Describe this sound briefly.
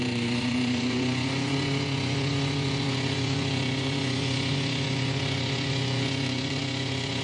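Portable fire pump engine running hard and steadily as it feeds the hose lines.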